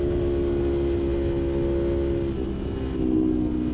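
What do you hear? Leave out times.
Aprilia Tuono V4 motorcycle engine running under way at steady revs.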